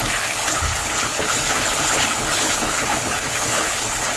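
Chicken pieces in masala frying in ghee in a kadai, sizzling steadily, while a steel spatula stirs and scrapes through them.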